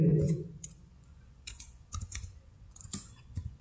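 Keystrokes on a computer keyboard: a handful of separate sharp clicks, spaced unevenly, as a short terminal command is typed.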